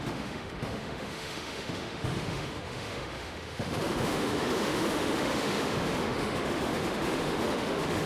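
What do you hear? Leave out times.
Fireworks display going off overhead.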